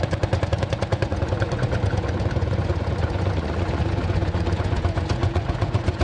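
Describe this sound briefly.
Lanz Bulldog tractors' single-cylinder two-stroke hot-bulb engines pulling ploughs under load, a steady, rapid popping exhaust beat from several tractors running at once.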